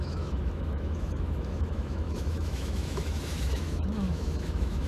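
Steady low rumble of a car ferry's engines, heard inside a car parked on its deck. About three seconds in, a paper napkin rustles as it wipes the mouth.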